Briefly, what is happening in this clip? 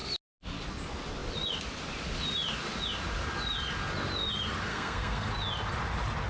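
Bird chirping.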